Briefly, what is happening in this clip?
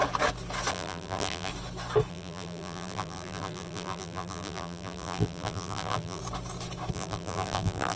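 Scissors cutting a strip from a thin plastic folder.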